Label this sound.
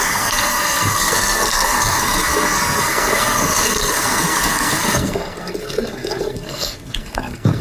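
water tap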